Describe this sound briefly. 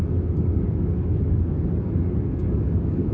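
Steady low rumble of engine and airflow noise inside the cabin of an Airbus A321 airliner during its descent, heard from a window seat over the wing.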